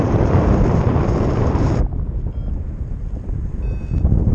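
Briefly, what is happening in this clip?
Airflow of a paraglider flight buffeting the camera microphone.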